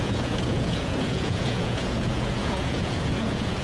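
Audience applauding in a large gymnasium, a steady wash of clapping with a low rumble.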